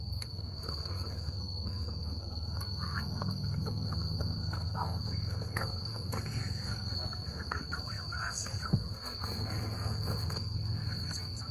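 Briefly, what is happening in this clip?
A steady, high-pitched insect chorus throughout.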